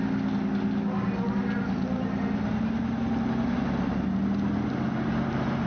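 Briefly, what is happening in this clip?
Diesel engine of a vintage eight-wheel lorry running steadily as the lorry moves slowly past and away, its low note wavering only slightly.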